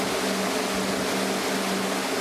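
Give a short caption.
Boat engine running steadily at cruising speed, a constant drone, over the continuous rush of water and spray along the hull and wake.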